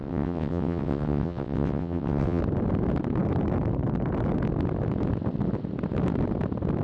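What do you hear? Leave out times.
Wind rushing over the microphone of a camera riding on a model aircraft in flight: loud, steady buffeting, with no clear motor tone.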